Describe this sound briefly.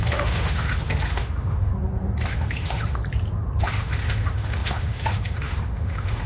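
Water splashing and dripping in a metal basin as a baby monkey is washed by hand, many small irregular splashes and drips, with a steady low rumble underneath.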